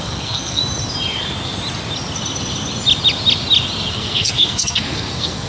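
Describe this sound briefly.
Small songbirds chirping: short, high chirps and twitters come in scattered clusters, over a steady faint hiss.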